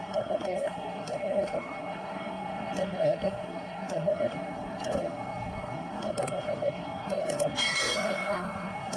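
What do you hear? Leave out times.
Morse code (CW) from an Elecraft KX2 ham transceiver: a single beeping tone keyed in short and long elements over a steady hiss of band noise, with scattered clicks.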